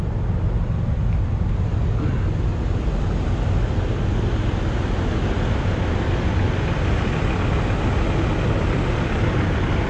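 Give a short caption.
Semi-truck diesel engines idling, a steady low rumble.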